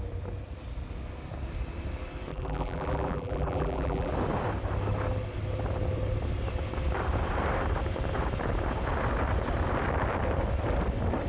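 Low rumble of a moving vehicle on the road, with wind buffeting the microphone, growing louder in the second half.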